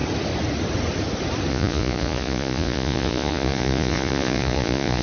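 Rough ocean surf washing and breaking around the pier, a steady rushing noise that is heaviest in the low range, with wind on the microphone.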